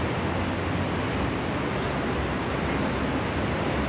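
Steady outdoor city ambience: an even hiss with a low rumble of distant traffic, and a few faint high chirps.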